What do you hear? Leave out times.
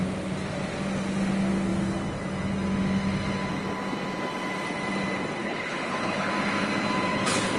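3000 class diesel railcar engines idling with a steady hum.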